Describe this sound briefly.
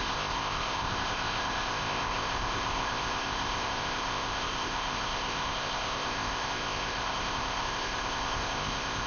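Electric heat gun blowing hot air steadily.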